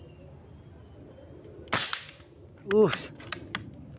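A single shot from an unregulated PCP air rifle (a Javanese-made 'bocap'): one sharp crack about two seconds in, with a brief fading tail. A short spoken word and two quick sharp clicks follow near the end.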